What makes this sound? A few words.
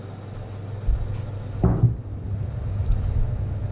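water tap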